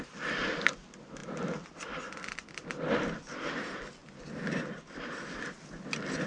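A person breathing heavily and unevenly close to the microphone, winded from climbing, with a sharp click about half a second in and another near the end.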